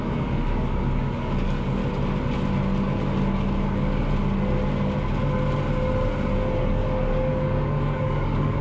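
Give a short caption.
New Holland TM165 tractor's six-cylinder diesel engine running steadily on the road, heard from inside the cab, with a whine that slowly rises in pitch.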